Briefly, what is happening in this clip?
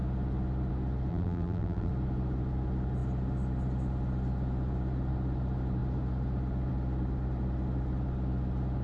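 Cessna light aircraft's piston engine and propeller running steadily in flight, heard inside the cockpit as an even, low drone with no change in pitch.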